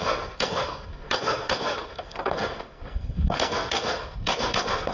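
Semi-automatic pistol firing a rapid string of about ten shots, several in quick pairs, with a brief pause about three seconds in.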